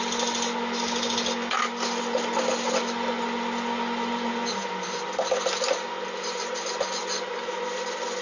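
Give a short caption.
A brush scrubbing the ice-cube grid inside an ice maker during cleaning: an irregular rasping rub, with a few sharp knocks.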